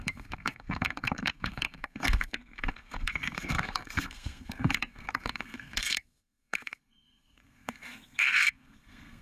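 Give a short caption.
Hurried footsteps on grassy ground, with clothing rustle and the knocking of a body-worn camera being jolted.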